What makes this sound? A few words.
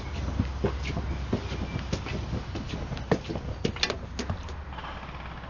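road traffic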